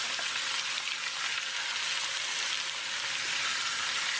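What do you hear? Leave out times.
Bacon sizzling as it fries on a hot seasoned cast-iron griddle, a dense steady crackle with a few sharp pops, over a faint steady hum.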